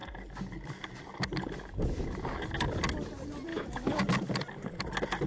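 Handling noise on a helmet-mounted action camera: clothing and gear rustling and knocking, with a low rumble on the microphone and scattered sharp clicks.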